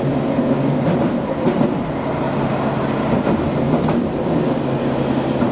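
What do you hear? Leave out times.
Hankai Tramway streetcar running, heard from inside the car: steady wheel and motor rumble with clicks over rail joints.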